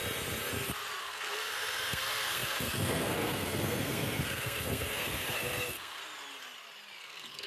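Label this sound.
angle grinder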